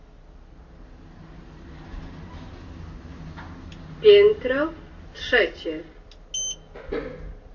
Tuwima, Łódź, Polska - passenger lift @ Tuwima 40
passenger lif @ Tuwima 40